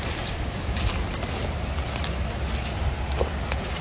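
Footsteps through grass: faint scattered soft clicks over a steady low rumble.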